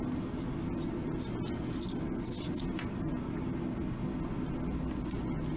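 Small light clicks and clinks as LED leads are handled and fitted into a 4x4x4 LED cube kit's circuit board, over a steady low background hum.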